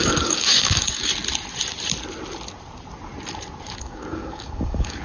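Dry fallen leaves crunching and rustling underfoot: one loud crunch about a second in, then faint scattered rustles.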